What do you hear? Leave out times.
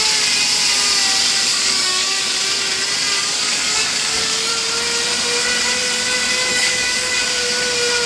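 Steam-powered circular sawmill running.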